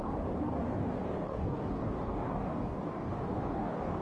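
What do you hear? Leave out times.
Waterfall rushing in a steady, even roar, with no distinct locomotive chuffing standing out above it.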